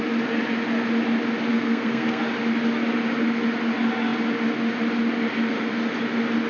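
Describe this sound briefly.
Steady, loud mechanical drone of a commercial kitchen, a constant hum under an even rushing noise, as from ventilation fans and open gas burners.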